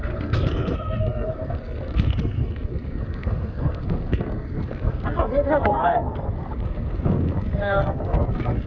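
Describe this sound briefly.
Mountain bike running down a dirt trail: wind rumbling on the camera's microphone over the rattle of the bike and the rolling of the tyres.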